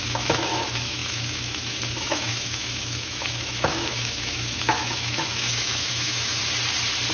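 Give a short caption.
Onions and garlic sizzling in hot oil in a nonstick frying pan, with a spatula scraping and knocking against the pan as they are stirred.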